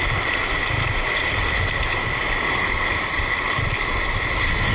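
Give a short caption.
Whitewater rushing and splashing around a kayak surfing a river wave, with low gusty wind buffeting on the microphone.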